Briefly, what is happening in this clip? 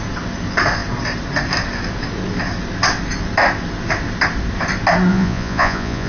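Juggling clubs clicking and slapping into hands as they are thrown and caught, a string of irregular light clicks.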